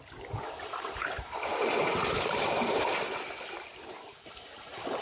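Water sloshing and splashing as an African elephant wades through a waterhole, swelling into a rush of water about one and a half seconds in and fading again.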